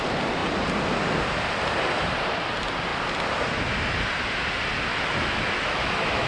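A swollen mountain river rushing: a steady, unbroken noise of fast water, running high from heavy rain upstream.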